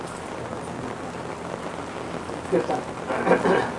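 A steady hiss fills a pause in a man's talk. His voice comes back briefly for about a second, around three seconds in.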